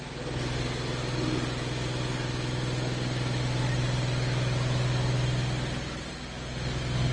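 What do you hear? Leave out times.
Air compressor on a fuel and lube truck running with a steady low hum while the fresh oil tanks are being pressurised.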